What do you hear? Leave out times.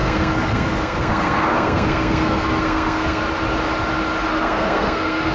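Boeing 787-9 airliner's jet engines running steadily on the runway, a continuous noise with an unchanging hum, while gusty wind rumbles on the microphone.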